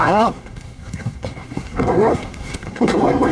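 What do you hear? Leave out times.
Two domestic cats caterwauling in a standoff.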